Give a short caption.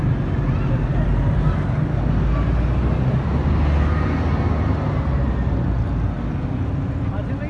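Steady road traffic noise from passing cars and motorbikes, engines running in a constant rumble, with indistinct background voices.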